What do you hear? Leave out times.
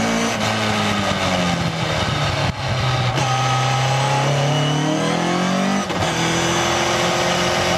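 2-litre Ford Duratec four-cylinder engine of an MK open sports car driven hard on track. Its pitch climbs under acceleration and falls away for corners.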